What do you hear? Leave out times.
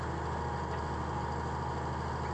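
Engine of the digging machine running at a steady, unchanging speed.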